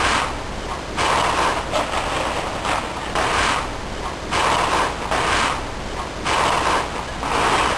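Loose toilet paper rustling and crinkling in short bursts, about one a second, as a cat shifts and paws about underneath the sheets.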